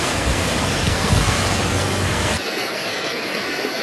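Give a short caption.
Steady hiss of heavy rain and rushing floodwater, with a low rumble, heard from a vehicle driving through a flooded street.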